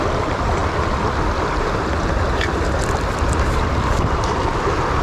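Steady rush of a shallow creek flowing over rocky riffles, with a few faint clicks about halfway through.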